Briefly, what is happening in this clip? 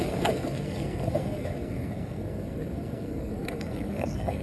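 Water sloshing and lapping around a kayak hull.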